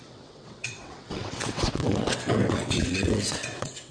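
Metal fork clinking and scraping on a ceramic dinner plate. From about one and a half seconds in, it is mixed with a dense run of irregular clicks and rubbing as fingers handle the phone over its microphone.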